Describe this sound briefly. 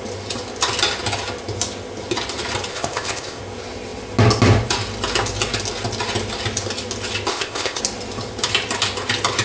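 Wire whisk scraping and clinking against a stainless steel mixing bowl as it stirs dry flour, sugar and salt.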